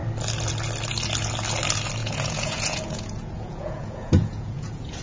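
Water poured into a stainless steel bowl of flour and beaten eggs for batter: a steady pour lasting about three seconds, then a single soft knock a little later.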